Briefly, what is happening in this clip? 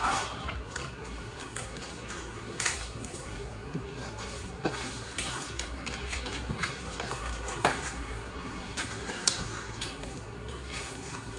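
Close-miked eating: rice mixed with curry being squished by hand on steel plates, with wet chewing and many small clicks and smacks.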